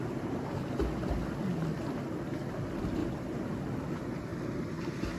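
Steady rush of a stream pouring into a rocky pool, with people splashing as they swim and a few low thumps.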